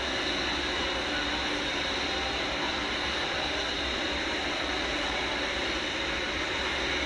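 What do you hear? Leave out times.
Steady, unbroken dense rush of mixed sound, even in level throughout, from the video installation's soundtrack.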